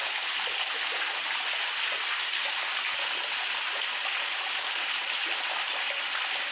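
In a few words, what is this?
waterfall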